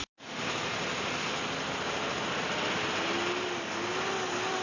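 Road traffic and truck engine noise: a steady, loud rushing sound, with an engine drone coming in about three seconds in and rising slightly in pitch. The sound cuts out for a moment near the start.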